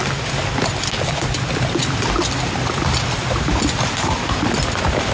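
Hoofbeats of a Missouri Fox Trotter gelding moving along a leaf-covered dirt trail: a steady run of soft thuds and leaf crunches, with one sharper click about half a second in.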